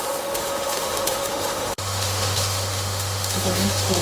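Sliced ivy gourd frying in a lidded pan: a faint crackling sizzle over a steady hum, broken by a brief dropout about halfway through. A voice starts faintly near the end.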